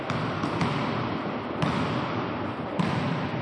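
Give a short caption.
A basketball thudding on a hardwood gym floor.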